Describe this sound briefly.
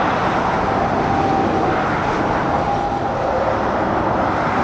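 Heavy lorries and cars passing on a dual-carriageway road below: continuous tyre and diesel-engine noise that swells and eases as each vehicle goes by.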